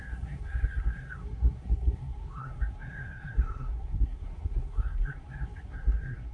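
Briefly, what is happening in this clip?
Suzuki Carry 1.0 pickup running along the road, heard from inside the cab as a steady low rumble.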